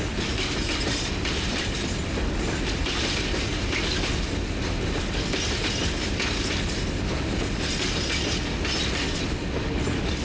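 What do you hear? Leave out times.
Long freight train of box wagons rolling past at steady speed: a continuous rumble with the wheels clicking over rail joints.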